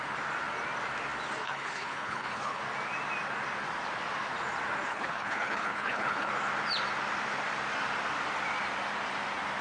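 Steady outdoor background hum and hiss, with a few faint, short bird chirps and a single sharp click about one and a half seconds in.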